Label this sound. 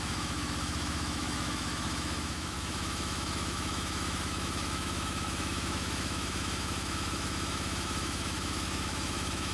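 band sawmill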